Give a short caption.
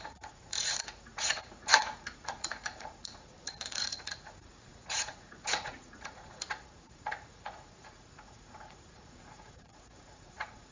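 Hand socket ratchet run down on the 13 mm nuts that hold the rocker arm assembly to the cylinder head of a VW 1500cc air-cooled engine.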